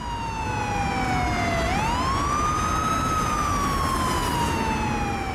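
Emergency vehicle siren wailing over a low rumble: a slow fall in pitch, a quick rise about one and a half seconds in, then another slow fall.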